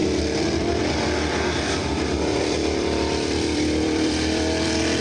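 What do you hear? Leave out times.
Race trucks' engines running hard on a mud-racing track, a loud steady engine drone.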